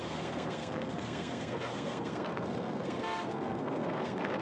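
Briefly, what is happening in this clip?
Wind rushing over the microphone of a motorcycle riding at speed.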